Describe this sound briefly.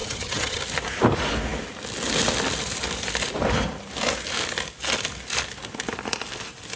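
Hands crushing and crumbling purple dyed gym chalk pieces topped with cornstarch: dense, irregular crunching and crackling, with a few stronger crunches as handfuls are squeezed.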